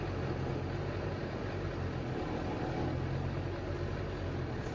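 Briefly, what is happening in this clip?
Volvo B9TL double-decker bus's six-cylinder diesel engine and driveline running under way, heard inside the passenger saloon, with a steady low drone and a whine that rises in pitch as the bus picks up speed.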